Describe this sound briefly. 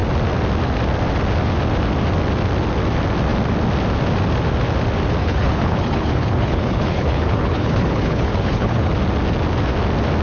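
Piper Pawnee tow plane's piston engine running steadily at high power while towing a glider aloft, a constant loud drone mixed with rushing air.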